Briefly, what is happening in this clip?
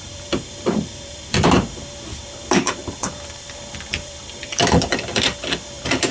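Plastic Lego pieces clicking and knocking as a hand rights and handles a small Lego car on a hard floor.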